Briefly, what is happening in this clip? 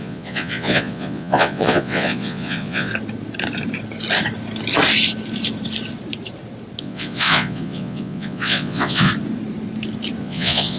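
Paper and twine being handled close up on a tabletop: irregular rustling, crinkling and light taps and scrapes as the twine is wrapped around the designer paper and taped down on the back.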